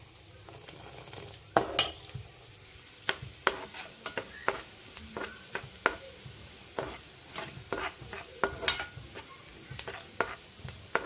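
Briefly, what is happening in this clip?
Pistachios frying in ghee in a pan, stirred with a spoon that clicks and scrapes against the pan again and again over a light sizzle.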